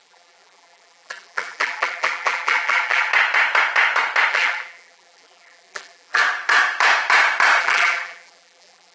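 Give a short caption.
Small hammer tapping a toothed metal wood joint fastener into a board.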